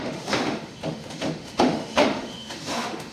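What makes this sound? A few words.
hammer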